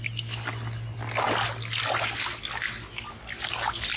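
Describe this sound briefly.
Hands splashing and sloshing in shallow muddy water while feeling for and catching fish.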